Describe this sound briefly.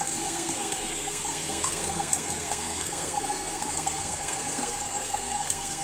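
Lentil-batter fritters (peyaju) deep-frying in hot oil: a steady sizzle with scattered crackles and pops.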